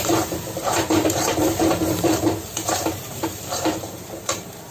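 A metal spatula stirring and scraping a thick onion-tomato masala paste around a metal kadai, with short knocks of the spatula against the pan. The spices are being fried into the paste. The strokes thin out and get quieter near the end.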